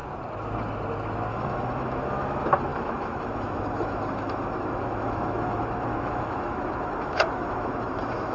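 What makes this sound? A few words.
car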